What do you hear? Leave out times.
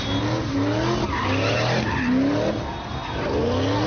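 Car engine revving hard again and again.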